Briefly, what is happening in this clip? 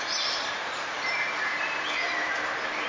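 Birdsong: several birds chirping and trilling over a steady background hiss.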